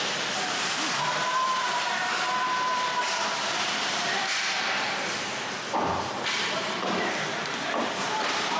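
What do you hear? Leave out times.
Ice hockey play in a rink: sticks, skates and the puck knocking on the ice and against the boards.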